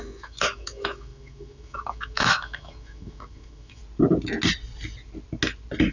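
Glass back plate of a smartphone being pried off its adhesive: a handful of sharp clicks and crackles, the loudest about two seconds in and a quick cluster near the end.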